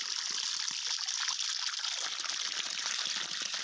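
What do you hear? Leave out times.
Strong jet of water from a hose fed by a 12 V DC pump, gushing and splashing onto wet soil and a small plant, a steady hiss of spray at full pressure.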